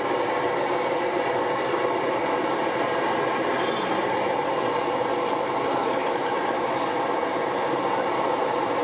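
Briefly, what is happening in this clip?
Steady rushing noise of samosas deep-frying in a kadai of hot oil over the stall's burner.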